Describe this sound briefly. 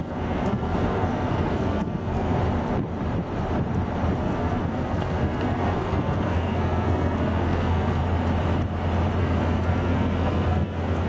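Dodge Ram 2500's 12-valve Cummins 5.9 L turbo-diesel inline-six droning steadily at highway speed while towing a CAT D4 bulldozer, heard inside the cab over steady road noise.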